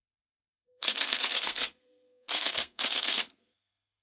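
Rapid mechanical clattering in three bursts, a long one of about a second and then two shorter ones close together, each a fast run of sharp clicks over a faint steady hum.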